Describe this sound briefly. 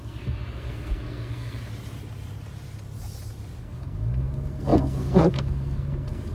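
Car engine and road noise heard from inside the cabin while driving, a steady low rumble.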